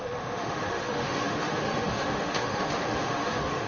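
Automated investment-casting shell-building machine running: a steady mechanical noise with a faint hum, getting a little louder about a second in.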